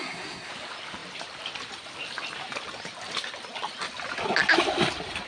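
Water buffaloes wading in a shallow stream: faint splashing and trickling water, with a louder burst of splashing about four and a half seconds in.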